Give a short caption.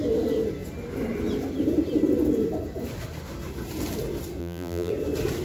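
A flock of domestic pigeons cooing, many low coos overlapping one another, with a few short sharp clicks late on.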